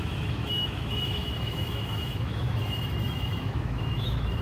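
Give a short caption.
Outdoor ambience: a steady low rumble, like distant road traffic, with birds chirping high over it on and off.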